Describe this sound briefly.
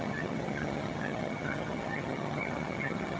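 Steady wash of sea surf on a beach.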